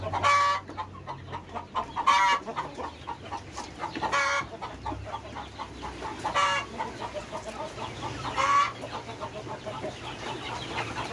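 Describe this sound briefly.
Kampung chickens clucking continuously.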